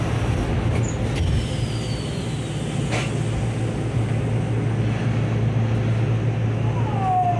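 Yokohama Municipal Subway 3000R car standing at the platform with a steady low hum from its onboard equipment. The sliding doors thud shut about one and a half seconds in, and a sharp click follows a couple of seconds later.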